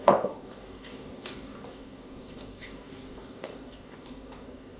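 A drinking glass set down on a wooden worktop with one knock, then light clicks and taps as a plastic pen-style TDS meter is uncapped and handled, with two small clinks near the end as it goes to the glass. A steady low hum runs underneath.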